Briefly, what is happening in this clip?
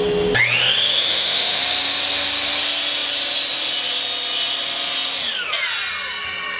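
A steady hum.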